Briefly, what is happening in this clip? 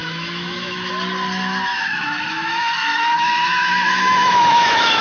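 Tyres squealing continuously as an Infiniti G-series sedan spins donuts.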